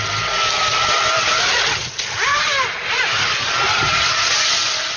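Modified NQD RC jet boat with a Graupner jet drive running at speed: a high motor whine over the hiss of its water spray. The pitch dips and swings up and down a couple of seconds in as the throttle changes, then settles into the steady whine again.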